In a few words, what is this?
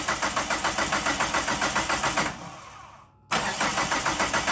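car engine cranking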